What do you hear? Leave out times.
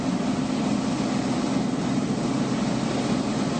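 Piper Turbo Arrow's turbocharged six-cylinder engine and propeller running at full takeoff power, a loud steady drone through the takeoff roll and climb-out.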